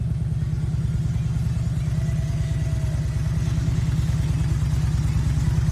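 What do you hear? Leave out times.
2008 Harley-Davidson Electra Glide Classic's Twin Cam 96 V-twin idling steadily through Rinehart slip-on mufflers.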